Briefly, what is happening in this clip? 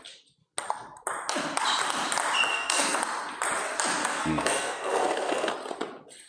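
Table tennis rally: a plastic ball is struck back and forth in quick succession, with sharp clicks off the rubber bats and the table and a steady murmur behind.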